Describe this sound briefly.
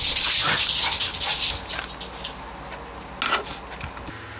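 Hand-assembling gimbap on a wooden cutting board: a spoon scraping and tapping as rice and ssamjang are spread over a sheet of laver, and tongs setting pork belly in place.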